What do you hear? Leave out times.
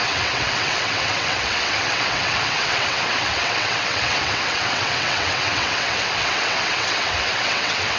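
Steady, even rushing noise with an irregular low rumble underneath.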